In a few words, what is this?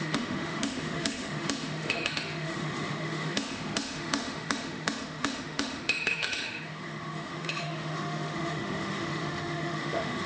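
hammer on anvil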